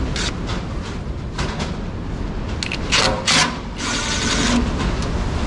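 Cordless impact driver running briefly on a side-panel bolt of an Oliver 660 tractor: two short bursts a little past halfway, then a run of just under a second.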